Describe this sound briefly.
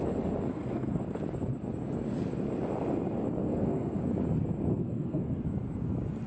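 Wind buffeting the camera's microphone while it moves along at riding speed: a loud, steady, gusting low rumble.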